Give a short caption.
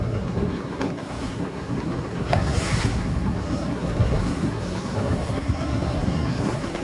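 Speedboat under way through choppy sea: its motor running, the hull thudding over the waves, and wind and spray rushing past the microphone.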